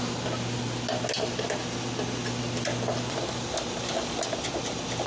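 Light, irregular metallic clicks and ticks as the fender bolts on a car's front fender are started by hand, over a steady low hum.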